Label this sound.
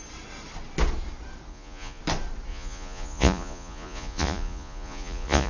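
footsteps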